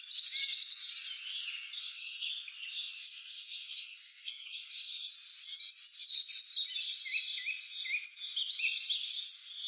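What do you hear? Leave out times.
Several songbirds chirping and trilling together.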